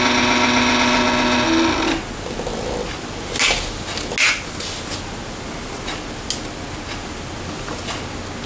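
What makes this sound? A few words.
stepper motor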